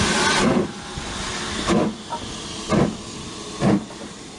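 Steam locomotive letting off a loud hiss of steam, then moving off with four exhaust chuffs about a second apart, coming slightly quicker.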